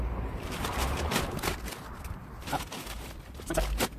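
Heavy plastic sacks of wood chips rustling and crunching as they are hauled out of a car boot and set down on the ground, with scattered sharp crackles over a low rumble.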